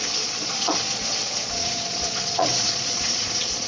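Chopped onions frying in hot oil in a kadhai, a steady sizzle, while they are stirred with a spatula that knocks twice against the pan.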